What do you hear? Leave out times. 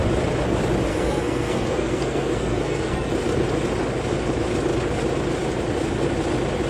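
Engine of a WD102 Pro rice combine harvester running steadily, an even drone that holds without change.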